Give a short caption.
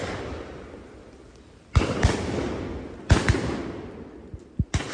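Shotgun fire at a driven duck shoot.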